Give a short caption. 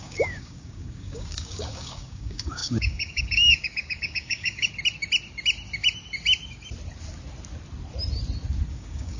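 Birds calling on the shore. First come a few short downward-sliding calls.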